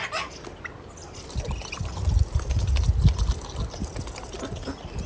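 Hens and Muscovy ducks pecking scattered grain off a stone step: rapid, irregular beak taps with low dull thuds.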